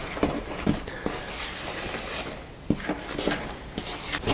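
Spatula stirring flour into a stiff molasses dough in a mixing bowl: soft, repeated scraping and tapping strokes, a few a second, with a couple of louder knocks near the end.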